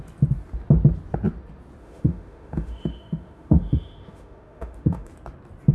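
A spatula stirring glue in a plastic tub, knocking and scraping against the sides in irregular dull strokes, roughly one every half second.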